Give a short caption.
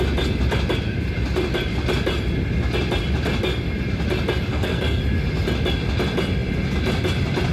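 Freight wagons, side-dump cars and open gondolas, rolling past close by. Their wheels clack steadily over the rail joints over a continuous rumble, with a thin steady high ringing above it.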